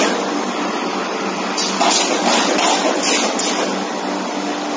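Automatic cardboard partition assembling machine running, with a steady hum and a series of short hissing bursts in quick succession about two seconds in.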